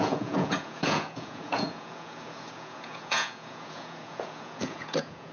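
Kick scooter's metal deck and wheels knocking and clattering on concrete: a string of sharp, uneven hits, the loudest about a second in, then a few scattered knocks.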